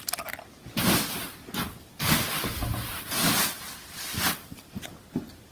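Cellophane wrapper of a sticker sheet crinkling as it is handled: four or five short rustles of about half a second each, followed by a few light clicks near the end.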